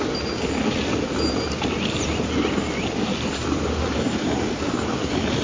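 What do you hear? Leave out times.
Milk squirting from a cow's teats into a steel pail already holding foamy milk, as the cow is milked by hand.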